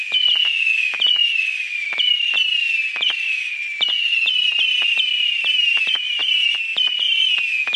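A 325-shot missile firework battery firing in rapid succession: a stream of whistling missiles, each whistle starting sharply and falling slightly in pitch, overlapping one another, with quick pops throughout. It stops near the end.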